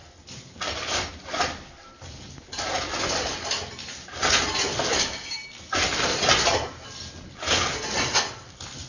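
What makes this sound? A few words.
shovel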